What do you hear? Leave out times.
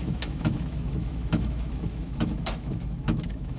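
Inside a moving van's cabin: steady engine and road rumble, with scattered sharp ticks of raindrops striking the windshield and roof.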